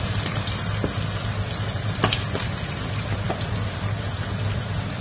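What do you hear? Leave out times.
Oil sizzling steadily as kunafa-noodle-wrapped prawn sticks deep-fry in a wok, with scattered sharp pops and crackles throughout.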